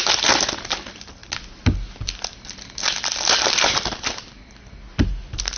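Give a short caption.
Foil trading-card pack wrappers being torn open and crinkled by hand.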